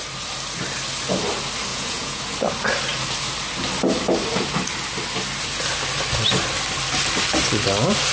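Chopped onion sizzling in hot oil in a frying pan, a steady hiss that grows a little louder toward the end. A few short knocks sound as the onion is stirred in the pan.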